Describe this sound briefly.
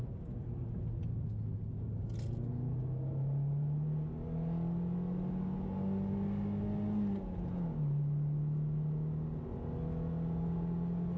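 Toyota MR2's engine heard from inside the cabin while lapping a race track. It pulls hard.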